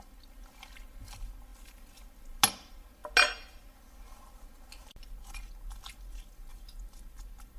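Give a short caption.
A metal spoon stirring chopped corn, onion and peppers in a stainless steel saucepan. Scattered clinks and scrapes of spoon on pot come at uneven intervals.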